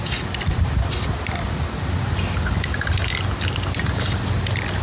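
Aerosol spray-paint can giving several short hisses, each a fraction of a second, roughly a second apart. Under them runs a faint steady high insect chirring that grows louder near the end.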